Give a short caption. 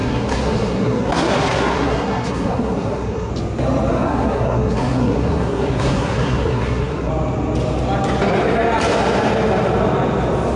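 Badminton rackets striking a shuttlecock during doubles rallies: sharp hits at irregular intervals, echoing in an indoor hall, with voices calling out now and then.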